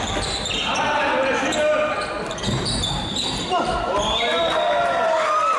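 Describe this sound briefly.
A handball bouncing on a sports-hall floor as players dribble, among players' shouted calls and voices that fill the hall.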